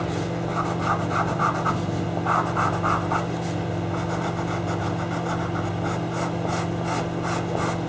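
Pastel pencil scratching over pastel paper in runs of quick short shading strokes, several a second, with brief pauses between the runs.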